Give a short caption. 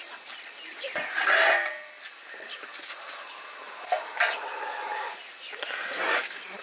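Steel pots and dishes clinking and knocking.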